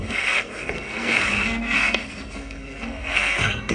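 A paper towel rubbed across a countertop in a few soft strokes, sweeping spilled seeds along the surface.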